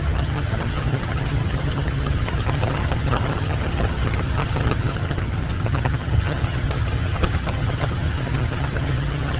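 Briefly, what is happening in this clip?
Rain falling steadily, with many separate drops ticking against a soft hiss, over a steady low rumble.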